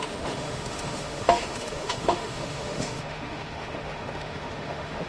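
Garlic being peeled by hand over a brass pot: a few light clicks and taps, the sharpest about one and a half seconds in, over a steady faint hiss.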